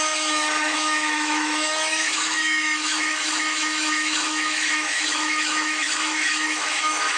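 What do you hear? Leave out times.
Chicago Electric oscillating multi-tool with a carbide tile and masonry blade running steadily, its blade vibrating against the old mortar on a floor tile's surface.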